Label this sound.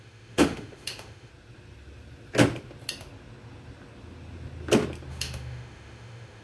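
desoldering tool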